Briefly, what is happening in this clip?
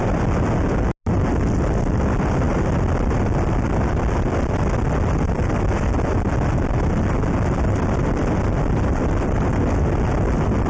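Loud, steady wind rush on the microphone of a camera mounted on a moving motorcycle, covering the engine sound.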